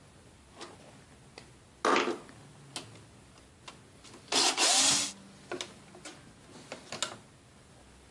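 Cordless drill-driver running in a burst of just under a second, backing out a pickguard screw on a Fender Precision bass. Around it are scattered clicks and knocks from handling the bass's parts, with one sharp knock about two seconds in.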